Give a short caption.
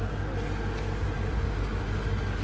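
An engine idling steadily with a low, even rumble, with faint voices under it.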